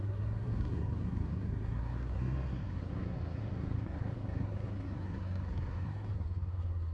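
A small engine running steadily, with an even low throb and no change in speed.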